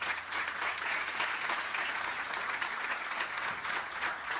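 An audience applauding: dense, steady clapping that thins out near the end.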